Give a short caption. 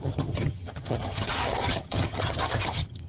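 Cellophane shrink wrap crinkling and tearing as it is stripped off sealed trading-card boxes, in irregular bursts, with occasional sharp knocks of the card boxes being handled on the table.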